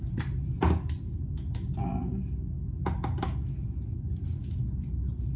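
Coconut oil moisturizing cream being handled and rubbed onto skin: scattered sharp clicks and taps, the loudest about a second in and a small cluster a little after three seconds, over a steady low room hum.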